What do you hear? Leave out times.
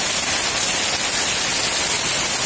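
Heavy rain pouring down steadily, a loud even hiss with no breaks.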